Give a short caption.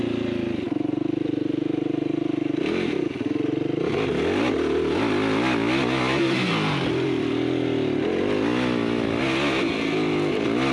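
Yamaha YFZ450R sport quad's single-cylinder four-stroke engine being ridden, its revs rising and falling continually.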